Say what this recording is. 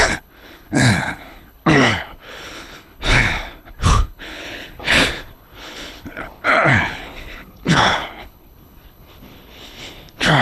Sound effects > Human sounds and actions
Me just breathing, coughing into a mic.